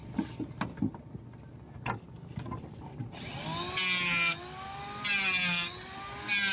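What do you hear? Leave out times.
Hand tools on a wooden boat deck: scattered hammer knocks on wood and chisels.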